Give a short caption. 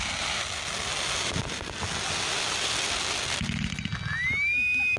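Aerial fireworks display.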